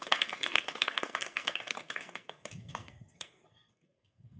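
Applause from a group of seated schoolchildren: many quick, uneven hand claps that thin out and stop about three seconds in, with one last clap just after.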